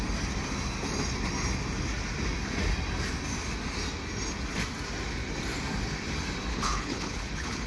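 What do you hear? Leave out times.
Freight train cars rolling past close by: a steady noise of steel wheels running on the rails.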